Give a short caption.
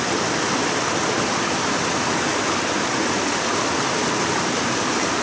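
Running water of a stream, a steady even rush.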